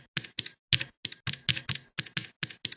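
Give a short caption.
Computer keyboard being typed on in quick, irregular runs of key clicks, broken now and then by short pauses.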